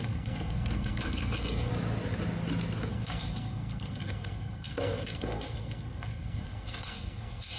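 Scattered light clinks and taps of hard objects being handled, with one sharp knock about four and a half seconds in and a short hiss near the end.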